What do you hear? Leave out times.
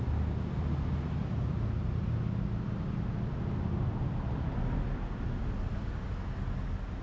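Street traffic.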